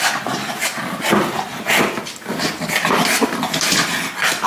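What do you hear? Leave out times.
French bulldog growling and breathing hard as it bites and paws at a giant tennis ball that its teeth cannot puncture, with irregular sharp scratches and knocks from its claws and teeth on the ball and the wooden floor.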